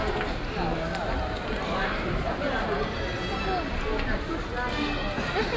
cologne, sued, mainzerstrasse, strassenfest - cologne, mainzerstrasse, strassenfest
südstadt strassenfest, nachmittags, verkaufstände, biertalk und das unvermeindliche einstimmen von klaus dem geiger
soundmap nrw:
social ambiences, topographic field recordings